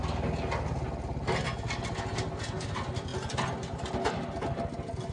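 Honda GX160 5-horsepower single-cylinder engine on a Kioritz KS50 wood shredder running at low idle, its separate firing beats clearly audible, with sharp clattering knocks through the second half.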